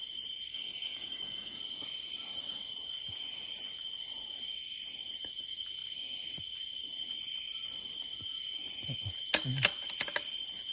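Chorus of crickets and other night insects: a steady high-pitched trilling that pulses about once a second. About nine seconds in there is a brief low voice sound with a click.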